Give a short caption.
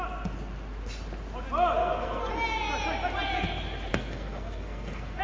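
Live football match sound: indistinct calls and shouts from players and a small crowd, with a few sharp thuds of the ball being kicked.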